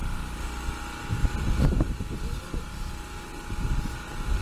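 A fishing boat's engine running with a steady hum and a couple of faint high steady tones, with irregular low thumps and rumbles over it.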